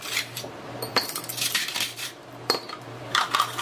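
Ice cubes dropped one after another into a ceramic mug, several separate hard clinks and clatters against the mug and each other.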